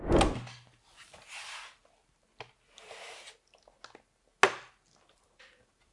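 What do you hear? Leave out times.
A Monster gaming laptop's plastic and metal case being handled and opened: a series of knocks and clicks.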